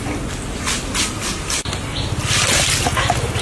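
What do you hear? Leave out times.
Wet food-preparation handling: aloe vera gel and water trickling and dripping among scattered taps and clicks of bowls and a metal pot.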